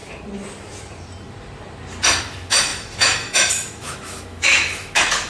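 Cleaver chopping raw pork on a chopping board: about six sharp, irregularly spaced chops, starting about two seconds in.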